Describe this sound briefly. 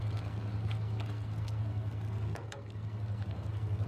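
Metal tongs clicking against a steel pot as spaghetti is stirred in boiling water, over a steady low hum.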